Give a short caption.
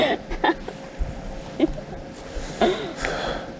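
A person laughing breathily and gasping, without words.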